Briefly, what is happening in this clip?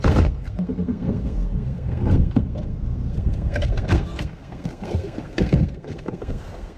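Low rumble of wind on the microphone aboard a fishing boat.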